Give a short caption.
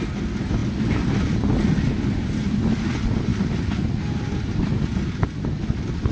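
Passenger train running at speed, heard from on board: a steady low rumble of wheels on the rails, with wind on the microphone.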